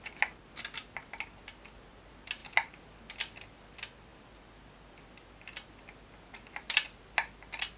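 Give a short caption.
Hard plastic parts of a Dyson DC62 dust bin clicking, tapping and knocking as they are handled and wiped, with short bursts of a microfiber cloth rubbing on the plastic.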